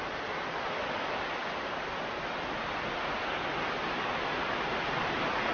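Heavy rain falling, a steady hiss that grows gradually louder.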